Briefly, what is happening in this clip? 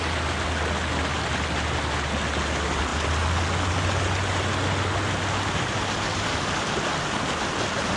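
Shallow, partly iced mountain stream rushing steadily over rocks.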